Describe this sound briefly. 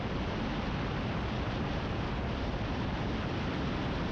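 Loud, steady wind rush buffeting the skier's camera microphone at racing speed, mixed with the hiss and scrape of skis running over groomed snow.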